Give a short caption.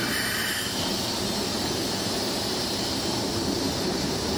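Diesel locomotive under way, heard from inside its cab: steady engine and wheel-on-rail running noise.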